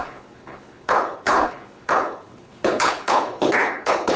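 A slow clap: single hand claps about a second apart, then more hands join and the clapping quickens from about two and a half seconds in, each clap ringing out briefly.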